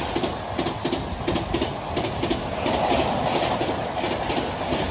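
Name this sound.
train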